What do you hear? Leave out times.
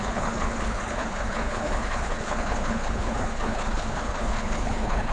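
Aquarium air pump and sponge filter running: a steady low hum under an even hiss of water and bubbles.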